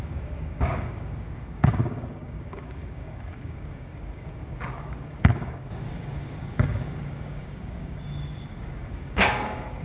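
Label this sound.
basketball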